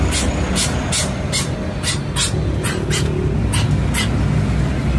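Scissors snipping snails for bird feed: sharp clicks, two or three a second, irregularly spaced, over a steady low rumble.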